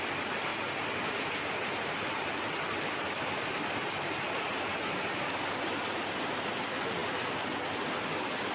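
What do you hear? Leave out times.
Heavy rain falling steadily onto waterlogged, flooded ground, an even hiss with no let-up.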